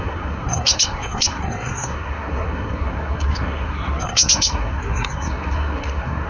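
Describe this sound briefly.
Small songbirds calling.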